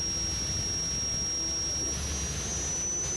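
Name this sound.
pulling tractor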